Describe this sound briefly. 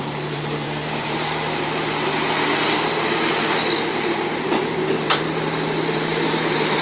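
Diesel railcar engines idling while standing at a station.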